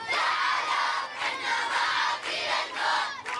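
A large crowd of men and boys chanting loudly in unison and clapping along, answering a single lead chanter, whose voice is heard at the start and again near the end.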